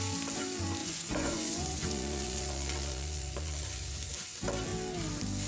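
Green peas, onion and ground spices sizzling in hot oil in a frying pan, stirred with a wooden spatula: the spiced filling being fried for potato samosas.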